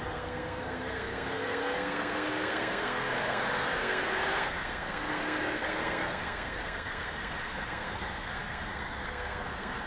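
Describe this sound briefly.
Racing car at speed heard onboard.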